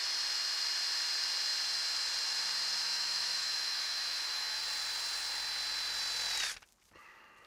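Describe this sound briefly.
Cordless drill boring a bit into the core of a pineapple. A few short trigger pulses come first.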